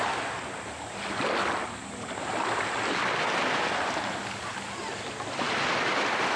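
Small waves washing up onto a sandy beach, the wash swelling and fading three times.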